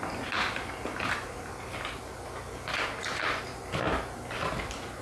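Eating sounds from a bowl of buckwheat noodles: wooden chopsticks clicking and scraping in a plastic container while the noodles are slurped and chewed, as a string of short, sharp, irregularly spaced sounds.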